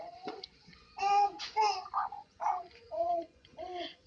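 Baby babbling in a string of short, pitched syllables, about two a second, loudest a little over a second in.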